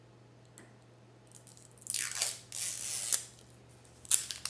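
Fine-mist pump spray bottle sprayed twice, two short hisses about two seconds in, followed by a light plastic click near the end.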